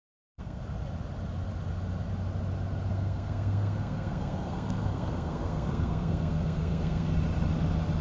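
About a second of dead silence near the start, then an engine idling steadily with a low, even hum, which cuts off abruptly near the end.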